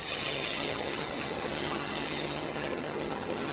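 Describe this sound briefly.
Long train of empty Babaranjang coal wagons rolling past on a curve: a steady rumble of wheels on rail with clickety-clack over the joints, and a thin high-pitched wheel squeal that comes and goes.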